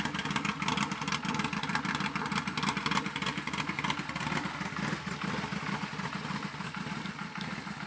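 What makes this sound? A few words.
motorcycle engine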